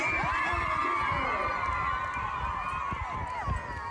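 A group of young cheerleaders screaming and cheering together: several high, held screams burst out at once and trail off over a few seconds.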